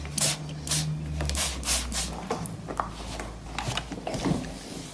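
Hand trigger spray bottle squirting water onto a garment on the ironing board, several quick squirts in the first two seconds or so, followed by softer rustling of the cloth.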